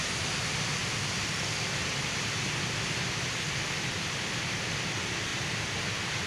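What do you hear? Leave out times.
Steady rushing of river water pouring over a weir under a bridge, an even wash of noise without breaks.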